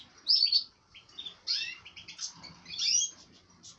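Many caged canaries and goldfinches chirping and twittering, short overlapping calls, the loudest about half a second in, near two seconds and at three seconds.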